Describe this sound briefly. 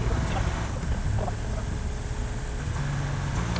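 Mini excavator's diesel engine running steadily under load as the machine works, with frequent knocks and clatters of broken deck boards being grabbed and dropped by the bucket.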